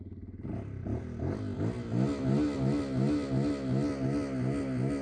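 QJ Motor SRK 125 S motorcycle's 125 cc engine idling, then revved from about a second in with repeated throttle blips, rising and falling about twice a second, and easing back toward idle near the end.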